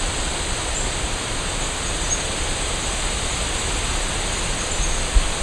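Wind rustling through the leaves of the trees: a steady, even hiss with a low rumble underneath.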